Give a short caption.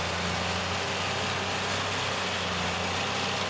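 Vermeer SC352 stump grinder running steadily, its spinning cutter wheel grinding a stump down into wood chips. A constant engine note sits under a wide, even rush of noise.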